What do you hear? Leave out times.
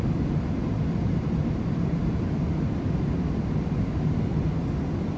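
Jet airliner cabin noise at cruise: a steady low rush of engine and airflow noise heard from inside the passenger cabin.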